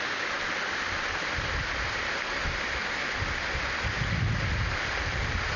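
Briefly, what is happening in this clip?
Waterfall pouring down a rock face: a loud, steady rush of falling water.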